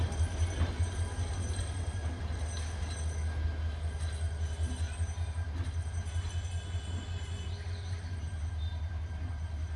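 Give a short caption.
Bangladesh Railway class 2900 diesel-electric locomotive passing slowly at close range over a set of points. Its engine gives a steady low rumble. The wheels click over the rail joints and points, with an intermittent high squeal from the wheels on the turnout.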